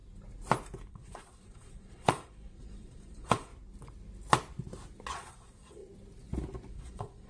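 Kitchen knife chopping a peeled potato into cubes on a plastic cutting board: separate sharp knocks of the blade hitting the board, about one a second, with a few fainter cuts between them.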